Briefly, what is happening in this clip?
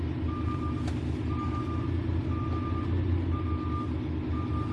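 Semi-truck tractor's diesel engine running while it reverses.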